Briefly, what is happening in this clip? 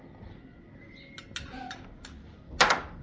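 Metal spoon tapping and clinking against small ceramic bowls while spooning out preserve: scattered light taps.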